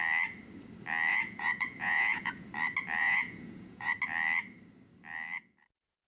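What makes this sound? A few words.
frog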